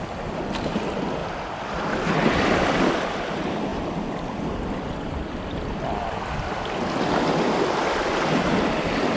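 Small waves washing over sandy shallows, swelling louder about one and a half seconds in and again past the middle, with wind on the microphone.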